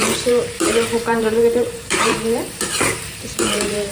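A metal spoon stirring and scraping chicken and potato pieces around a frying pan over the flame, with the oil sizzling and several scrapes across the pan.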